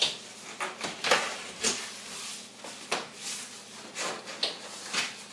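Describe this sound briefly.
Cardboard box being opened by hand: flaps pulled open and cardboard rubbing and sliding, with a string of irregular knocks and scrapes.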